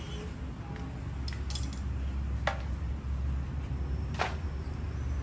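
Two sharp metallic clinks of steel hand tools, about two and a half and four and a half seconds in, over a steady low hum.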